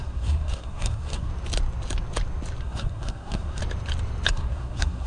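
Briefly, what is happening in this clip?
A fork scraping the scales off a small yellowtail snapper on a cutting board.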